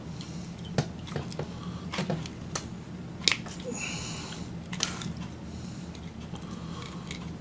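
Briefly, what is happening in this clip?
Light metal clicks and taps of pliers handling thin wire and small metal parts, scattered irregularly.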